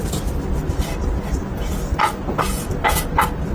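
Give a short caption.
Chopped herbs being scraped off a wooden cutting board into a stainless steel mixing bowl.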